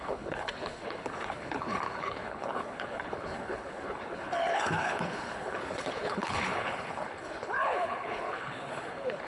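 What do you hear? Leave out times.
Ice hockey play heard on a player's body mic: skates scraping the ice, with many sharp clacks and knocks of sticks, puck and boards.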